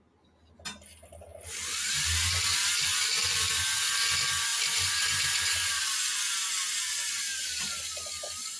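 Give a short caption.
Flexible-shaft rotary tool with a polishing bullet running at speed, with a high whine, polishing the inside of a small metal dagger fitting.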